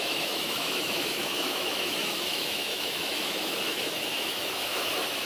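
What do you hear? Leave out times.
Pressure washer spraying a high-pressure jet of water against a semi truck's wheel and cab.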